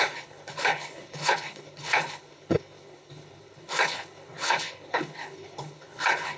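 Kitchen knife slicing raw potatoes into sticks for fries on a wooden cutting board: a sharp knock of the blade on the board about every two-thirds of a second. Four cuts, a short pause, then six more.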